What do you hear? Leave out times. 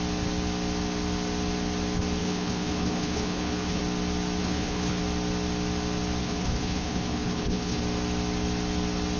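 Steady electrical mains hum with a hiss on the sewer inspection camera's recording, with a handful of faint single clicks spread out.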